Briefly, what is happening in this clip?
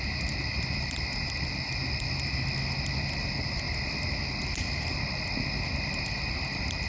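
Wood fire crackling.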